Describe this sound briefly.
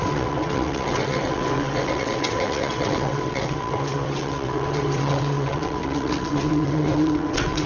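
Interior of a Class 230 D-Train, a converted London Underground D Stock unit, on the move: a steady hum from its drive equipment with a constant high whine, and a few sharp clicks from the wheels on the track.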